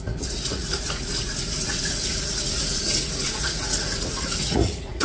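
Water running from a kitchen tap while hands are washed under it. The flow stops shortly before the end and is followed by two short knocks.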